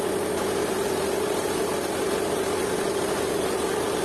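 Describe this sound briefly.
Jiangdong 8 hp single-cylinder diesel engine running steadily, driving a coffee grinder through a flat belt.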